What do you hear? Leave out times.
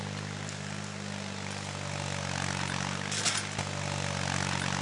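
Diesel engine of a Rauptrac RT55 rubber-tracked forestry crawler running steadily as the machine works on a steep slope, with a few faint clicks.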